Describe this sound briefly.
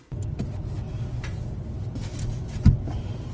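A steady low mechanical hum, with the rustling and light knocks of someone crawling through loose blown-in attic insulation.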